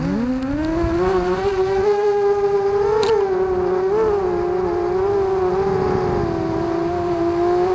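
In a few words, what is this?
quadcopter drone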